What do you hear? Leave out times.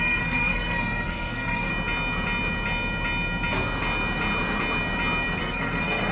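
Freight cars of a passing manifest train, covered hoppers and a tank car, rolling by with a steady rumble of wheels on rail.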